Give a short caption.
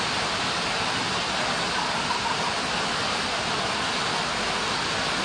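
Shiraito Falls.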